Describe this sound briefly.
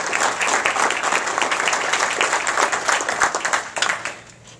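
Audience applause.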